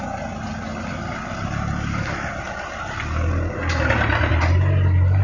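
Loaded light truck's engine working hard as it climbs through mud, rising to a louder, heavier rumble about two and a half seconds in, with a sharp knock about three and a half seconds in.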